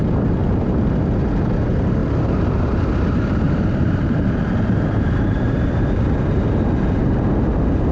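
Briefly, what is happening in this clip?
Motorcycle riding along, engine and wind noise on the action camera, loud and steady throughout.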